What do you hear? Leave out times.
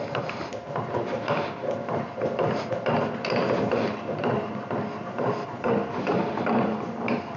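Irregular metallic clicks and knocks from a large Wilton bench vise worked by hand, its handle and screw turning as the newly fitted brass jaws are brought together.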